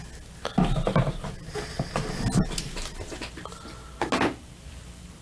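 A few faint, short knocks and clicks over quiet room tone, the sharpest about half a second in and another near the end.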